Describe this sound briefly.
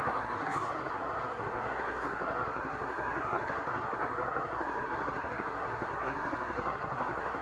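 Hyosung motorcycle engine idling steadily while the bike stands in traffic, with the noise of surrounding traffic.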